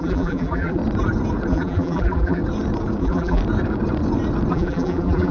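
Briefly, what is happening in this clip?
Steady road and engine noise inside a Kia Carens cabin, cruising at highway speed, with a low hum running underneath.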